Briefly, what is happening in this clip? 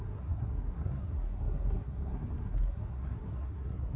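Car on the move, heard from inside the cabin: a steady low rumble of engine and road noise.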